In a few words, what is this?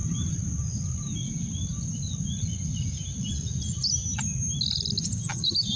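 bird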